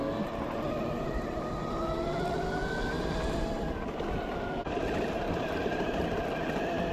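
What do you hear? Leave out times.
Electric e-bike motor whining under a rush of wind and tyre noise.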